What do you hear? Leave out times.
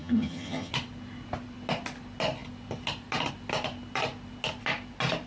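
Metal spoon clinking and scraping against a glass chopper bowl while stirring and scooping out ground spice paste.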